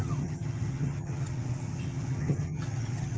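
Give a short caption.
Engine of a mini amphibious swamp excavator running steadily with a strong, even hum as its arm is worked and the bucket dips into the water.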